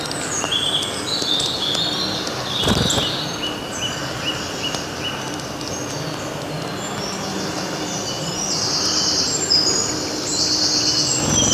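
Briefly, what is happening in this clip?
Spring woodland birdsong: several songbirds singing high, trilled phrases over and over.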